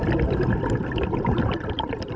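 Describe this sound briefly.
Scuba diver breathing through a regulator underwater: exhaled bubbles gurgling and rushing past the mask, in several long stretches with short quieter gaps between breaths.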